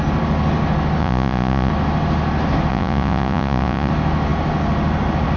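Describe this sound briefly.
Diesel railcar running steadily along the line, its engine and running noise heard from inside the cabin as a loud, even drone.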